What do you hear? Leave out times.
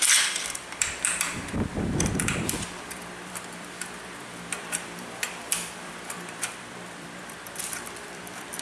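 Hands fitting and bolting a handle onto a pole pruner's shaft: scattered small metal clicks and clinks, a short crinkly rustle, and several dull handling bumps, over a steady low hum.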